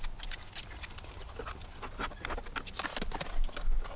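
Quick, irregular clicks and light knocks from hands working a sunshade's bungee-cord fittings and hardware into place. They grow busier and louder in the second half.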